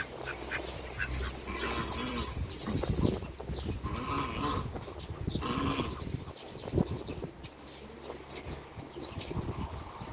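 Three drawn-out farm-animal calls in the middle, each under a second long and spaced a second or two apart, over light pecking and rustling.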